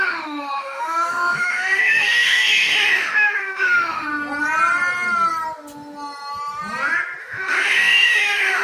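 Cats caterwauling in a territorial standoff: long, wavering yowls that rise and fall in pitch, loudest about two and a half seconds in and again near the end, with a short lull in the middle.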